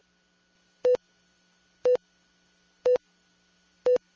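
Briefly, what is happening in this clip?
Broadcast countdown-leader beeps.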